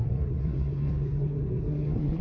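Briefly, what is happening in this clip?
Motorcycle engine running under way, heard from the bike's own mounted camera.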